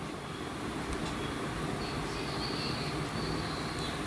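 Steady low-pitched background rumble, with a faint thin high tone for about a second around the middle.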